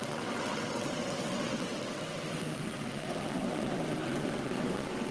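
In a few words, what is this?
vehicle engine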